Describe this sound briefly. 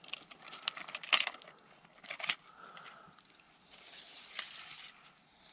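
Small metallic clicks and light rattles of fishing tackle being handled: a spinning reel, a telescopic rod and a lure.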